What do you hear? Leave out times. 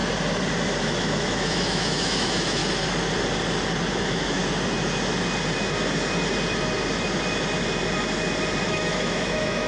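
A Koleje Śląskie 27WE electric multiple unit pulling away from the platform: steady rail rumble with a faint steady electric whine from its drive, easing slightly as the train draws off into the distance.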